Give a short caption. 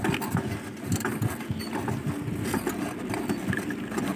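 Ride noise from travelling along a paved road: an uneven low rumble with scattered knocks and rattles from the moving vehicle and the air over the microphone.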